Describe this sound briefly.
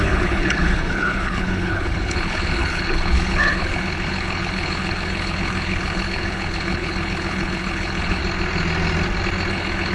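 John Deere 7530 Premium tractor's six-cylinder turbo diesel heard at its exhaust stack, running steadily at moderate level.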